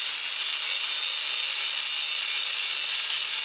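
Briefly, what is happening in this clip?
Handheld angle grinder with an abrasive disc running and grinding rust off a steel sword blade, a steady rasping grind.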